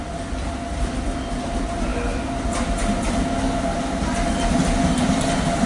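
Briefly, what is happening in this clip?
WAP-7 electric locomotive and its passenger coaches running in on the rails, the rumble growing steadily louder as the train nears.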